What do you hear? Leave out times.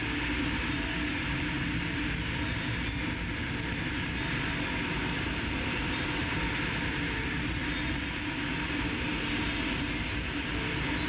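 Kawasaki ZX-6R's inline-four engine running at steady cruising revs, mixed with heavy wind and road noise rushing over the back-mounted camera. The sound holds steady, with no gear changes or revving.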